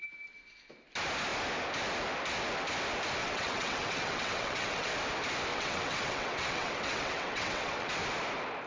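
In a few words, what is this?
pistol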